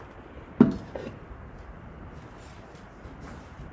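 A single dull knock about a second in, followed by a lighter tap, over quiet kitchen room tone.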